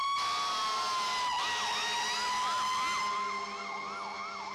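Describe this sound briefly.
Several fire department sirens sound together as the emergency vehicles pass.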